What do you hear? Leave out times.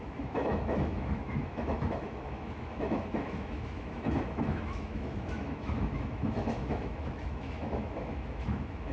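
In-cabin running sound of a JR KiHa 110 series diesel railcar.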